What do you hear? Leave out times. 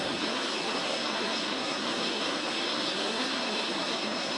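Jet engines running on an airport apron.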